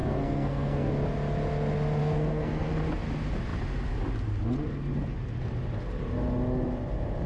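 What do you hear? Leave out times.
Toyota MR2 Spyder engine heard from inside the cabin at speed on track, over steady tyre and road noise.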